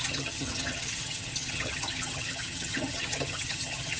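Water running steadily from a bathroom tap into a sink, with small irregular splashes, over a steady low hum.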